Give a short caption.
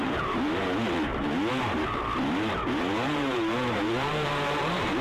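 Enduro motorcycle engine heard from onboard, loud, revving up and falling back again and again as the bike is ridden through soft sand.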